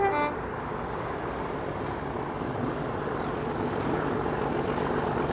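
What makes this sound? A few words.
diesel locomotive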